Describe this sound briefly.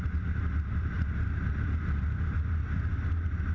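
Steady low drone of a Mark II Dragonfly heard from inside its cockpit: its turbocharged Subaru EA81 direct-drive engine running at low power, mixed with airflow over the canopy.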